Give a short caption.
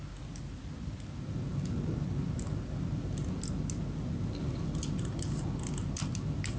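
Scattered faint plastic clicks and taps as a Transformers Masterpiece MP-39 Sunstreaker figure is handled and its legs are stepped and posed.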